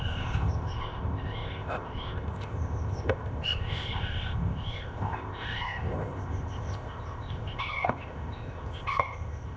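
Outdoor birdsong: a small songbird repeats quick runs of falling high notes, and two louder, lower calls with a rich tone come about two-thirds of the way through, over a steady low hum.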